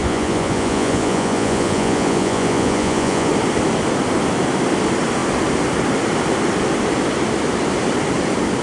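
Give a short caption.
Ocean surf: small waves breaking and washing up over wet sand, a steady, unbroken rush of water.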